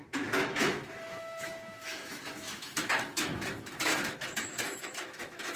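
Goats' hooves knocking and clattering on a metal milking stand in a corrugated-iron shed: a string of sharp knocks, loudest about half a second in, about three seconds in and about four seconds in. A steady held tone sounds for under two seconds starting about a second in.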